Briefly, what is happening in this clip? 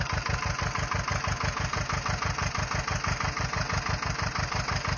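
Ursus C-330's two-cylinder diesel engine running steadily while the hydraulic lift is worked through its newly fitted distributor.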